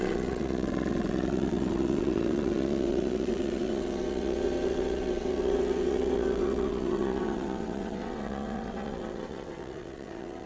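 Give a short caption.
Honda RC213V-S V4 engine running on its first start after assembly. The engine speed rises and falls slowly several times as the throttle is worked.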